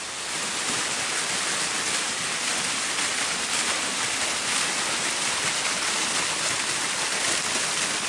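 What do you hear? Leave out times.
Small mountain waterfall splashing steadily.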